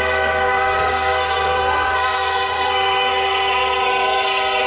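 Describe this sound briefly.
Norfolk Southern diesel freight locomotive approaching under the low rumble of its engine.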